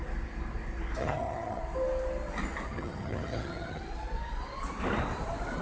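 New York City subway train leaving a station. About a second in, the two-note door chime sounds, a higher note and then a lower one; the doors knock shut; then the traction motors whine steadily upward in pitch as the train pulls away, over a constant low rumble.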